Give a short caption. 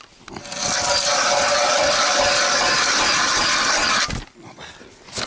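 Hand ice auger drilling a hole through river ice.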